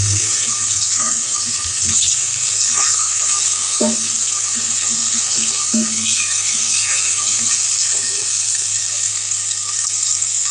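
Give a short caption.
Chopped onion, tomato and green chilli sizzling steadily in hot ghee in an aluminium pan, with occasional light scrapes and taps of a spatula stirring them.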